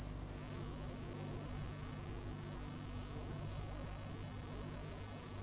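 Steady hiss with a low hum underneath, the background noise of an old analogue TV recording's soundtrack with no other sound in it. Near the end it cuts out abruptly to near silence.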